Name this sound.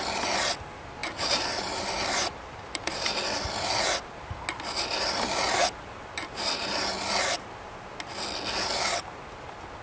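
chainsaw file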